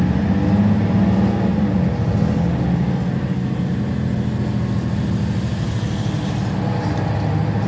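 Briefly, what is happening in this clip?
Mercedes-Benz Citaro bus engine heard from inside the passenger cabin near the rear, pulling the bus along with its note rising and dropping several times as the automatic gearbox changes gear.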